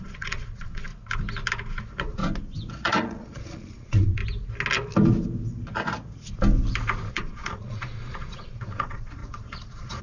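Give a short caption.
A heavy insulated battery cable being handled and pushed through an engine bay: rubbing, scraping and light clicks as the cable and its metal lug brush against the metal, with a few louder knocks.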